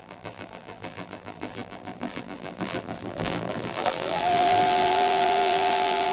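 Steam locomotive chuffing at about three beats a second and growing louder. A little past halfway its whistle comes in, a steady chord of several notes over a loud hiss of steam.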